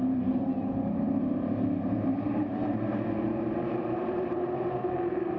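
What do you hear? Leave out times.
Racing trucks' engines running hard around an oval track, several at once.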